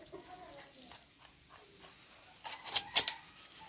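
A few sharp metallic clinks with a brief ringing, from steel differential parts of a tractor's crown wheel and pinion assembly knocking together as they are handled. The clinks come after a quiet couple of seconds, and the loudest is at the very end.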